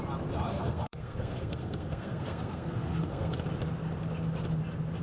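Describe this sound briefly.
Steady engine drone and road noise inside a moving bus.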